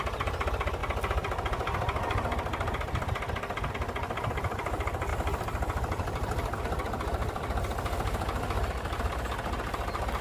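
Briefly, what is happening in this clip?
Diesel tractor engines running steadily under load as a tractor pushes a fully loaded tractor and trolley.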